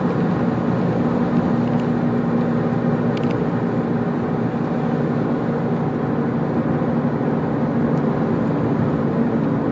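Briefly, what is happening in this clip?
Car driving at steady road speed: a constant engine hum with tyre noise on asphalt.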